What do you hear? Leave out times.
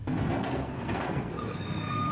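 Diesel engines of a JCB 3DX backhoe loader and a farm tractor running steadily.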